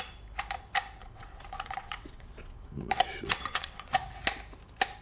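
Plastic Meike battery grip being slid into a Canon 550D's battery compartment and handled at its mounting thumbwheel: a run of irregular light clicks and taps, several a second.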